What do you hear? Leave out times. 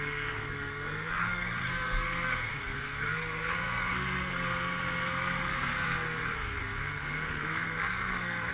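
Snowmobile engine running while being ridden through deep snow.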